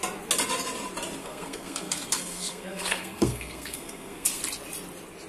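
Metal spatula clinking and scraping against the side of a metal cooking pot while rice is stirred into boiling water, in irregular sharp knocks, with one duller knock about three seconds in.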